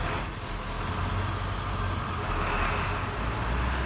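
A vehicle engine running steadily: a low rumble with an even hiss above it.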